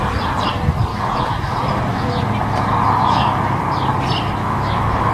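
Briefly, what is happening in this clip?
Small birds chirping over and over, short high downward-sliding notes, over a steady low hum and hiss.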